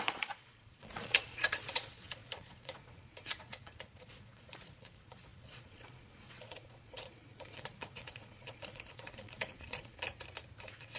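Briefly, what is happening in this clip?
Scattered metal clicks and clinks of hand tools, a wrench on a T50 Torx bit and a 24 mm pass-through socket, working an alternator pulley's centre nut loose.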